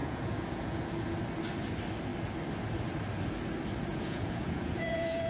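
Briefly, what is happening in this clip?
Interior running noise of a TTC streetcar: a steady low hum and rumble as the car slows and stands.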